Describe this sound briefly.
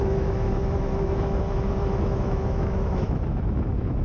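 Off-road vehicle engine revving up and down again and again over the dunes.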